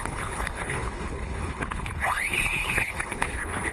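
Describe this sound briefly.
Traxxas Bandit VXL RC car's brushless electric motor whining up and down in pitch as it speeds through puddles, with water spray and wind rushing over the GoPro mounted on the car.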